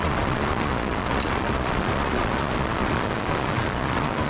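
Steady, even rushing noise, with two light clicks, one about a second in and one about three and a half seconds in.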